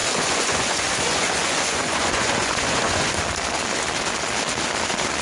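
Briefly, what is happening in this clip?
Heavy rain falling steadily.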